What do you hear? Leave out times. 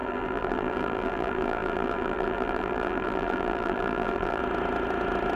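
Corven Triax 150 motorcycle's single-cylinder four-stroke engine running steadily under way.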